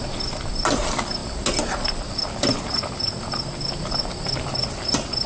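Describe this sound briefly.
An insect chirps in a fast, even pulse with a steady high hum behind it, over the bubbling of curry boiling in a pot. A ladle clicks sharply against the pot a few times.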